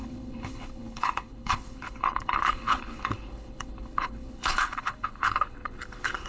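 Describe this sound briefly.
Plastic opening tool prying at the seams of a cheap optical mouse's plastic shell: irregular clicks, creaks and scraping as the case's snap clips are worked loose, with a few sharper snaps.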